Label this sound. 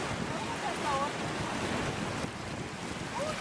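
river rapids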